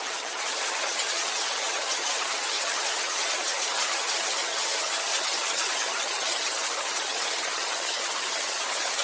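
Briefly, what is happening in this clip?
Steady rain falling: an even hiss of many small drops, holding the same strength throughout.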